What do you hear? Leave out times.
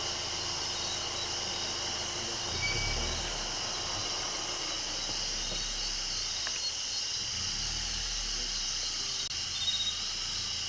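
Crickets and other night insects chirring steadily in high, pulsing tones over the low, steady hum of an idling vehicle engine.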